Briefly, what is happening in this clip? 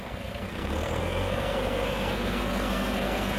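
JCB 2CX backhoe loader's diesel engine running while the loader arm is raised and the side-tipping bucket is worked hydraulically.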